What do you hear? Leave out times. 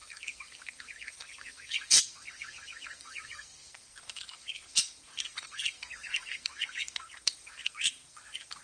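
Budgerigar chattering: soft warbling runs with short sharp chirps scattered through.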